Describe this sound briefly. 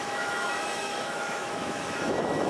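Boeing 737-800's CFM56 turbofan engines at takeoff power: a steady jet noise with two held whining tones.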